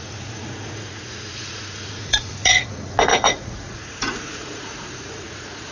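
A metal cooking utensil clinking a handful of times around the middle, sharp and ringing, while pork cooks on the grill with a faint sizzle. A low steady hum underneath stops about three seconds in.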